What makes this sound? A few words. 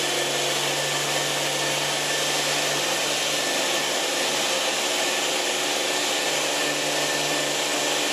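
blender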